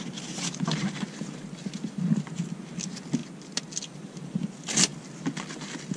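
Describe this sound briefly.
Nylon fabric of a rooftop-tent boot bag rustling as it is strapped and buckled into place by hand, with scattered sharp clicks and a few short rasps from the buckles and straps.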